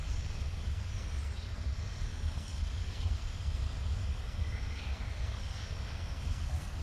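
Outdoor ambience dominated by a steady, uneven low rumble of wind on the microphone, with a few short bird chirps above it.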